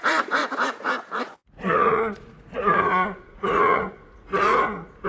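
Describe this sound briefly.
A series of animal calls in abruptly cut segments.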